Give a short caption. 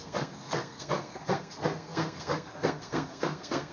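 GWR pannier tank steam locomotive starting away with a train.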